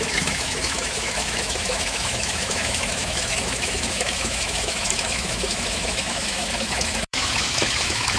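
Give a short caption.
Shallow water trickling and running over sandstone rock in a small waterfall.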